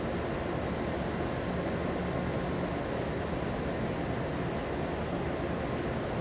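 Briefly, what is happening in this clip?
Steady rumble of a car ferry under way, a constant low engine hum under an even wash of noise.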